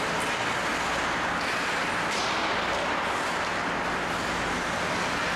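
Steady, even background noise of an ice hockey rink during play, with a couple of faint clicks.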